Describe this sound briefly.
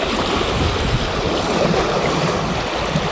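Sea waves washing against shore rocks, with wind on the microphone.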